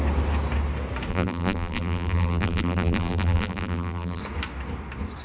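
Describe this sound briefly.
Steel BBs being loaded into the Crosman 766 air rifle's BB reservoir.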